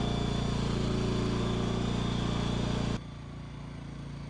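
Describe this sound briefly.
An engine running steadily.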